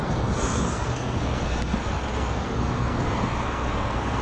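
Steady road traffic noise from cars passing on a busy multi-lane street, heard from a bicycle riding alongside.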